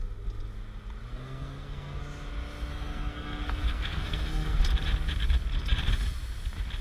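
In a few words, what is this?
boat engine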